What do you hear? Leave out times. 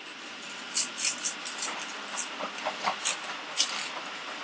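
Table knife spreading butter over crisp toasted raisin bread.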